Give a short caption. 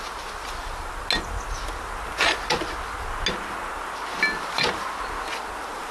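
Scattered metallic clicks and knocks of steel parts being handled as a magnetic welding ground connector is set up in a vise.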